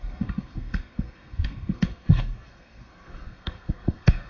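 Stylus on a tablet screen while handwriting: irregular light taps and short scratches as words are written.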